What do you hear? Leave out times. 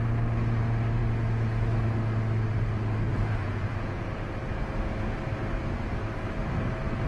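Proton Inspira's 1.8-litre 4B10 MIVEC inline-four through an aftermarket Supercircuit exhaust, heard from inside the cabin on a manual-gearbox drive.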